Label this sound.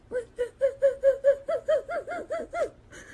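girl sobbing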